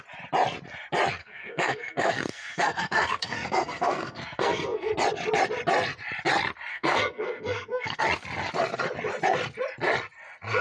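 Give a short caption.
Dog barking aggressively and without a break, a guard dog's warning at someone close by.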